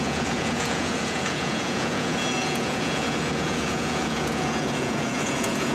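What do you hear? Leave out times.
EMD SW1001 switcher locomotive running steadily on its two-stroke V8 645 diesel as it moves a boxcar along street track.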